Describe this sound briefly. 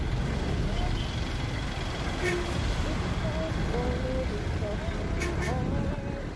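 Steady road and traffic noise heard on the move in city traffic: a continuous rumble of engines and tyres, with wind on the microphone.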